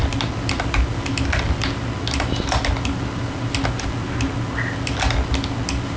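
Irregular clicks and taps of a computer keyboard and mouse, over a steady low hum.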